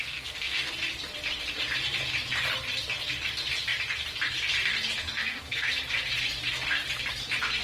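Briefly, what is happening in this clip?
A whole fish shallow-frying in hot oil in a wok with garlic cloves: a steady sizzle full of small crackling pops.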